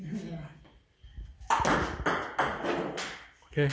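Table tennis serves: a plastic ball struck by a Stiga Bullet racket and bouncing on the table. The sharp clicks start about halfway in and come in quick succession, a few each second.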